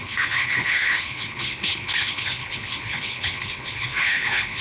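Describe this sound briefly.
Kitchen knife cutting raw chicken fillet on a wooden cutting board: irregular light taps of the blade on the wood and short soft slicing scrapes.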